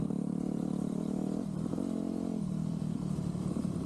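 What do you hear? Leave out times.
Yamaha YZ125 two-stroke single-cylinder motocross bike running under way, its revs climbing and dropping again and again as the rider works the throttle.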